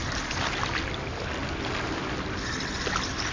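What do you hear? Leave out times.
Small waves lapping steadily at the lake's edge, over a low rumble of wind.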